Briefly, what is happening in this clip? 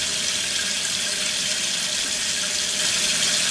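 A thin stream of water pouring steadily from a small hose into a sand-filled wooden toy wagon, splashing like a running tap.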